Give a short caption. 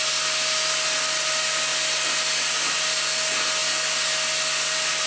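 Ultenic P30 pet-grooming vacuum running steadily with its suction on, a constant whine over a rush of air as its hose brush is worked through a dog's coat.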